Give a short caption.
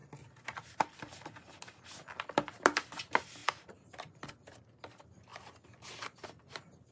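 Plastic clamshell food trays and packaging handled by gloved hands: scattered crinkling, crackling and clicking of the thin plastic, in short irregular bursts.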